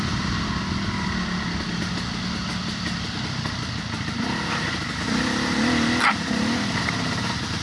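Motorcycle engine running steadily while riding a rough dirt trail, swelling briefly about five and a half seconds in, with a single sharp knock right after.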